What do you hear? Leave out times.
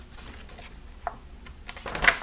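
Pages of a paperback picture book being turned and handled: scattered paper rustles and light clicks.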